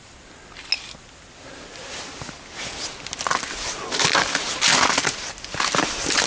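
Footsteps crunching and rustling through dry fallen leaves, starting about two seconds in and growing louder and closer, after a single sharp click.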